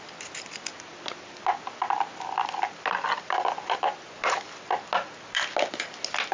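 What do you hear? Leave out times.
Hands handling unboxing packaging and accessories: a run of sharp clicks and taps as items are picked up and set down.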